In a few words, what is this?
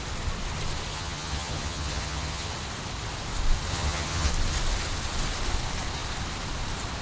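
wind in corn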